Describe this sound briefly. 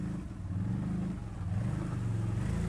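ATV engine idling steadily.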